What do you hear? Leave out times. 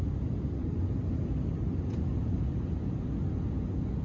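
Steady low cabin rumble inside an Airbus A320 on approach: engine noise and airflow over the wing with its flaps extended, an even roar weighted to the low end.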